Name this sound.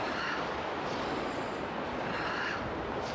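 breathing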